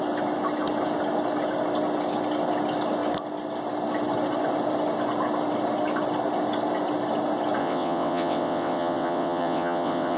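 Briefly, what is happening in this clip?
Aquarium water bubbling and splashing where a stream of air bubbles breaks the surface, over a steady low pump hum.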